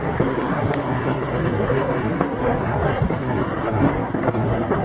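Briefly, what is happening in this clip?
Wind buffeting the microphone: loud, steady, gusting wind noise, heaviest in the low rumble.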